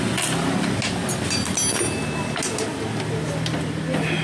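Scattered sharp clicks and light knocks, about six of them, as a Honda scooter's plastic CVT cover is handled and pulled loose, over a faint steady low hum.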